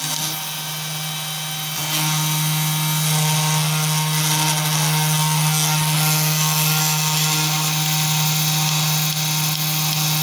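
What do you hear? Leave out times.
CNC2418 desktop router engraving a copper-clad PCB with a 0.2 mm V-bit: the spindle motor runs with a steady hum while the cutter is driven through the traces.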